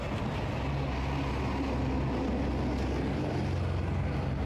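An engine running steadily with a low hum throughout, with a noisy rumble over it.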